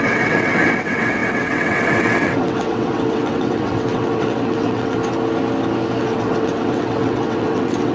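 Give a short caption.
Atlas metal lathe running with a steady motor and gear hum.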